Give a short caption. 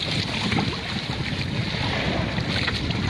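Wind rumbling on the microphone over sea water splashing and sloshing against the side of a small wooden fishing boat, where a hooked tuna is held in the water alongside.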